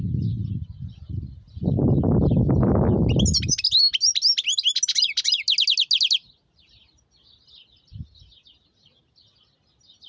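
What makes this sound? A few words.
goldfinch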